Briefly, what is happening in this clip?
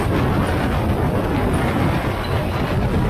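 Motorcycles cruising at highway speed: a steady low engine drone under loud wind rush over the bike-mounted microphone.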